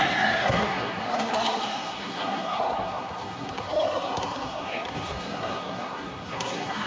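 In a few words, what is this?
volleyball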